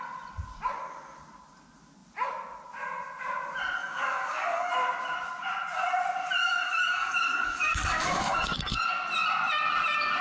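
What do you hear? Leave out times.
A pack of deer hounds baying in full cry.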